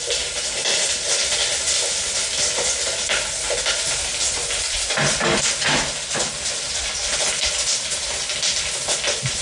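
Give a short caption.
Vegetables frying in hot oil in a small camping pot.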